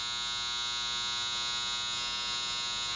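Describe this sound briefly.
Electric hair clippers running with a steady buzz while tapering the hair at the side of the head. The tone shifts slightly a few times as the blade works through the hair.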